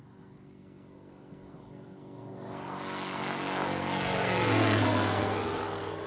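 ICP Savannah light sport aircraft flying past low overhead under power: its propeller and engine note grows louder to a peak about five seconds in, then falls away as the pitch drops.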